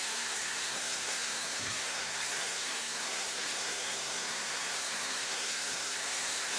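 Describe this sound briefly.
TGQ 160 stone cutting machine's large circular saw blade cutting a stone block under water spray: a steady, loud hissing rush with a faint steady motor hum under it.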